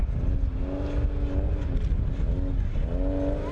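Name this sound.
car engine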